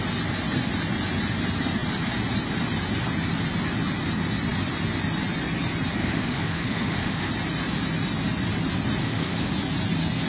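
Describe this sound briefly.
Automatic carton folder-gluer running: a steady, unchanging mechanical whir of belts, rollers and drives as cartons feed through, with a faint constant high whine.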